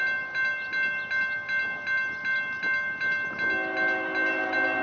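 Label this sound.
train horn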